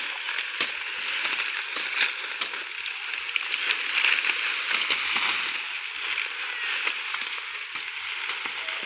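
Dry sugarcane leaves and stalks rustling and crackling as a large bundle of cut cane is gathered and lifted, with many small snaps throughout.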